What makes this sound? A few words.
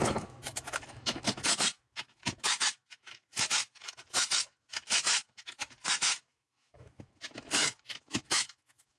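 transfer case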